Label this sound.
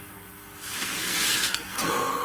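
breath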